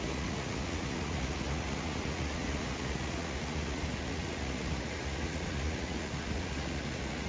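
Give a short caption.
Water rushing steadily over Brooks Falls and through the river below, a continuous even wash of white-water noise.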